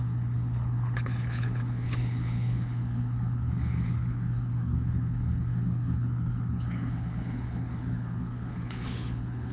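A steady low hum, with a few faint clicks and rustles over it.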